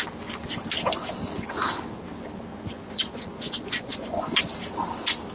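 Six-day-old Entlebucher Mountain Dog puppies suckling at their mother: faint, irregular wet clicks and smacks, with a few sharper ones in the second half.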